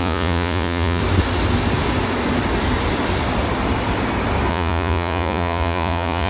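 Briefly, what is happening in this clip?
A long container freight train rolling past at close range: wagon wheels rumbling over the rails, with a clickety-clack from the rail joints.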